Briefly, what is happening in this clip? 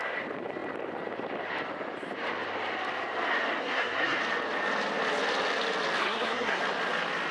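Consolidated PBY-5A Catalina flying past, its two Pratt & Whitney R-1830 Twin Wasp radial engines and propellers running steadily.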